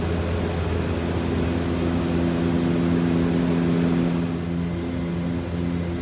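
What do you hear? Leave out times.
Cabin drone of a de Havilland DHC-6-300 Twin Otter's two PT6A turboprop engines and propellers in flight.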